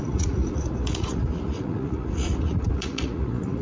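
Masking tape being peeled off a painted plastic model part with metal tweezers: a handful of short, light crackles and ticks over low handling noise.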